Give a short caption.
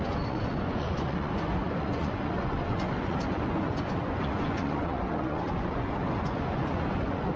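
Steady urban street traffic noise from buses and cars running on the road.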